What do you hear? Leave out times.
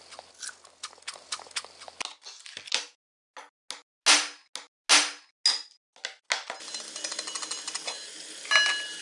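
Rapid small clicks and taps.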